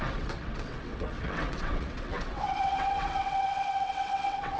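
GWR pannier tank 6412's steam whistle, worked from the autocoach's driving cab, giving one long steady blast that starts about two and a half seconds in and is still sounding at the end. Under it the coach runs on with a steady rumble and knocks over the rail joints.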